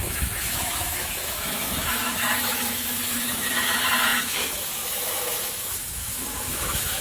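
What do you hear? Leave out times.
Pressure washer jet hissing as it blasts oily grime off a lawnmower's engine and deck.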